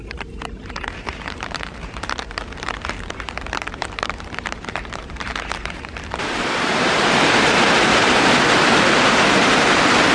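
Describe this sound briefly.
Rain outdoors: many small scattered ticks and crackles of drops over a low hiss.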